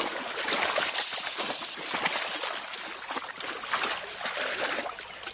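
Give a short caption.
Splashing and sloshing of legs and paws in shallow muddy water as a man and two dogs wade and scramble about.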